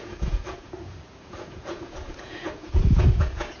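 Chef's knife chopping flat-leaf parsley on a wooden cutting board: faint, irregular knocks of the blade on the board, with a duller low thump about three seconds in.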